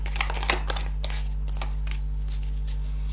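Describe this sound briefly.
Heart-shaped oracle cards being handled, fanned through and laid down on a cloth-covered table.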